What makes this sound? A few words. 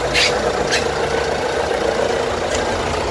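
vehicle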